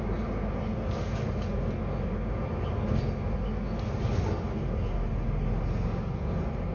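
Cabin noise of a Solaris Urbino 12 III city bus on the move: a steady low engine and road rumble, with a few short rattles.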